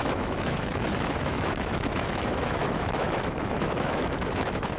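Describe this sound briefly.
Strong wind blowing across the microphone on the open deck of a cruise ship at sea: a loud, steady rush.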